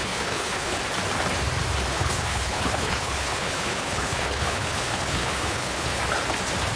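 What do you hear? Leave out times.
Steady rain falling on broad, wet tropical leaves, with a few individual drops ticking now and then.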